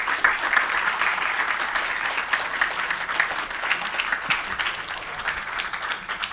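Audience applauding at the end of a talk: dense clapping that thins out gradually toward the end.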